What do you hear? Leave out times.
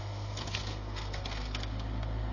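Compact loader's engine running steadily with a deep hum while it pushes snow with its front bucket.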